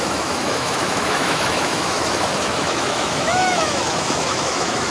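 Shallow rocky creek rushing over and between boulders in a small rapid: a steady, even rush of water.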